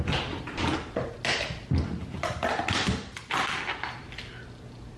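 A run of knocks and clatters from kitchen containers and utensils being handled, the loudest about three seconds in, dying down after about four and a half seconds.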